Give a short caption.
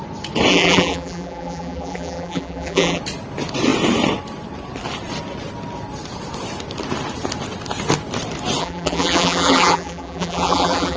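Yarn being drawn through a woven plastic sack during hand embroidery, the sack's weave scraping and crinkling in several short pulls.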